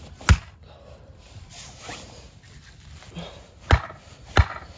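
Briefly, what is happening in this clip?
Firewood being chopped into pieces: about a dozen sharp, separate knocks, in small irregular groups.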